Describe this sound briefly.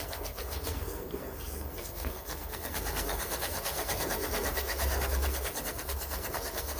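Green abrasive scouring pad scrubbed back and forth over a metal lathe's rusty bed and slideways: a faint, steady rubbing and scratching.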